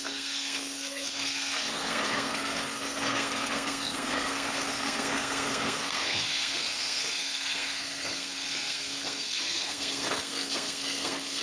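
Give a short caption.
Milking-parlour machinery.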